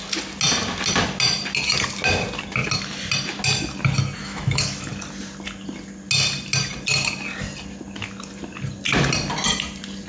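Metal spoon clinking and scraping against a ceramic plate while picking through fried fish: irregular sharp taps, a few louder clinks about six, six and a half and nine seconds in.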